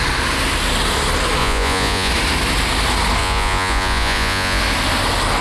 berlin, schwarzer kanal, in front - berlin schwarzer kanal, in front
traffic, binaural, recorded for the quEAR soundart festival 2011